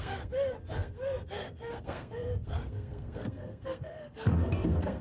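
A person panting hard in fright, with short voiced gasps about two to three times a second. Near the end comes a louder burst of rustling noise.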